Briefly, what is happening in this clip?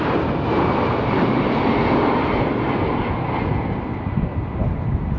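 Boeing 747-400 freighter on final approach with its four jet engines running: a dense rumble with a thin steady whine on top.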